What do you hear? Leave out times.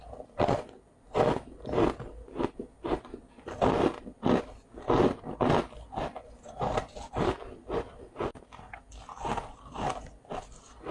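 Close-up eating of a crunchy sweet food: bite after bite of sharp, crisp crunches and chewing, in an irregular stream with short gaps.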